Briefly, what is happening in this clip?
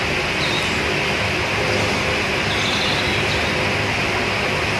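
Steady outdoor forest ambience with a few short, faint bird chirps.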